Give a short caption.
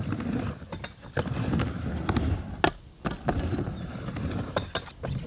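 Skateboard wheels rumbling as the board rolls, with sharp clacks of the board hitting the riding surface.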